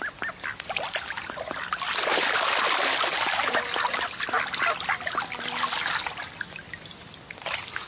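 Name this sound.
duck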